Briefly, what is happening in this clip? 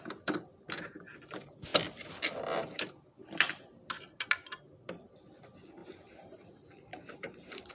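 Small hard-plastic toy wheelie bins being handled and knocked together, clattering and rattling in irregular bursts.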